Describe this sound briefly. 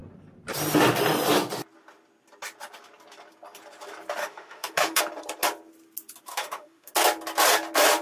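Handling clicks and short rattles against an aluminium boat hull.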